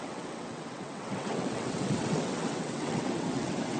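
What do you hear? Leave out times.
Ocean surf breaking on the beach.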